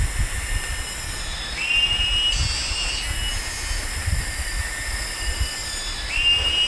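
Forest insects, cicadas among them, shrilling in layered high-pitched drones that stop and start, with a rising call twice. An uneven low rumble runs beneath.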